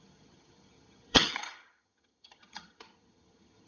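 A single .22 LR rifle shot with Lapua Long Range rimfire ammunition about one and a half seconds in, its sound dying away within half a second. A second later come four or five light clicks of the rifle's bolt being worked.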